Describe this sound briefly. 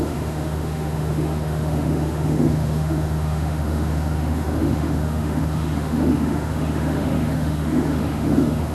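A steady low hum of an engine running in the distance, unchanging in pitch, with faint outdoor background noise.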